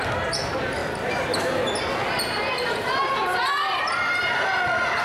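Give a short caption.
A basketball game in play in a large school gym: the ball bouncing on the hardwood court amid voices calling out, all ringing in the hall's echo.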